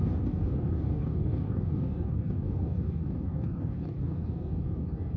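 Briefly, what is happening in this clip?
Airbus A321 cabin noise heard over the wing during landing: a steady rumble of engines and airflow on final approach.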